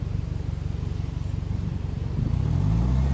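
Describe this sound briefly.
Subaru Impreza WRX STI's turbocharged flat-four boxer engine idling through its exhaust.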